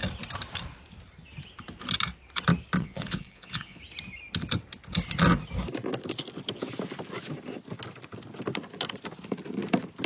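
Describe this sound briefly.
Irregular clicks, taps and rustling as Romex cable is worked through the plastic strain relief of a 30 amp RV inlet plug, the cable and the plastic housing knocking and scraping against each other.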